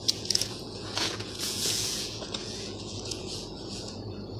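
Cardboard box of a drill bit set handled and turned in the hand: rubbing and scraping with a few light clicks, over a steady low hum.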